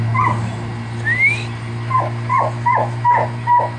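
Airedale Terrier puppies yipping and whimpering: a sharp click at the start, a few scattered high calls, then a quick run of about five short yips in the second half.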